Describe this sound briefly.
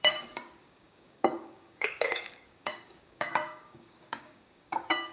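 A metal spoon clinking against a glass jar and a glass bowl as a dry oat-flake and seed mix is spooned from the bowl into the jar: a string of short ringing clinks at an irregular pace.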